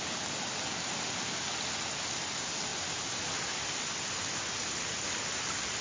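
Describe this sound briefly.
Muddy floodwater rushing, heard as a steady, even rush of noise that doesn't change.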